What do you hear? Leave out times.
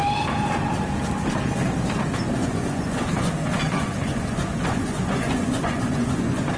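Train running past, its wheels clicking rhythmically over rail joints under a steady rumble.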